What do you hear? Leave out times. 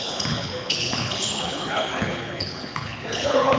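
Live basketball play on a hardwood gym court: a ball bouncing, sneakers squeaking and players calling out in an echoing hall.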